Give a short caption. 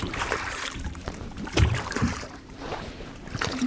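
Water splashing and slapping beside a boat's hull as a hooked spurdog thrashes at the surface, with scattered short knocks.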